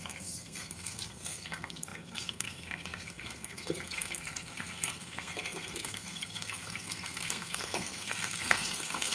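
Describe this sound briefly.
Nigella seeds and two green chillies sizzling in hot mustard oil in a frying pan: the tempering (phoron) frying, with fine crackles.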